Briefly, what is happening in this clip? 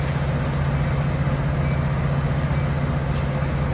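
Metra commuter train standing at a station platform, its diesel power giving a steady low drone.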